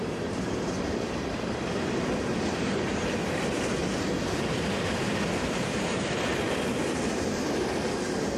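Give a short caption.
CN freight train cars (tank cars, covered hoppers, a coil car) rolling past close by: a steady rumble of steel wheels on rail, with a quick run of wheel clicks over the rail joints.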